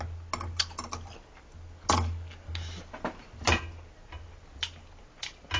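Metal chopsticks clicking, tapping and scraping against dishes and a metal pot of braised pork ribs, in irregular light clicks with a few sharper knocks.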